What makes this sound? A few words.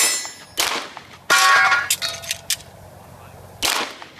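pistol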